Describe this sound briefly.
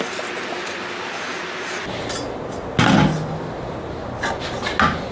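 Steel bar clamps knocking and clinking on wood as they are set across clamping cauls and tightened down on a glued-up panel.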